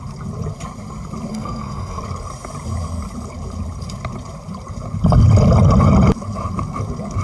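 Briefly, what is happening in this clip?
Scuba diver breathing underwater through a regulator.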